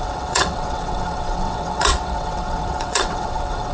Sound effects > Other mechanisms, engines, machines
COMAv-Blue Snowball Microphone, MCU Projector, Film, Switch, 8mm, Super 8 Nicholas Judy TDC
Bell and Howell 8mm-Super 8 film projector switching from 8mm to super 8 and back.